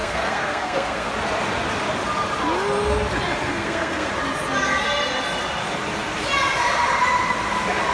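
Indoor swimming pool hall din: a steady echoing wash of noise with indistinct distant voices and a few calls, louder about halfway through and again near the end.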